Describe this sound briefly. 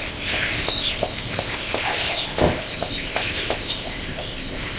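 Hands splashing and sloshing in shallow pond water in soft, irregular swishes, with birds calling in the background.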